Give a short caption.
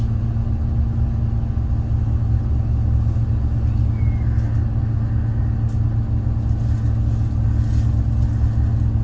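City low-floor bus engine idling steadily with a low hum while the bus waits at a red light, heard from inside the cabin.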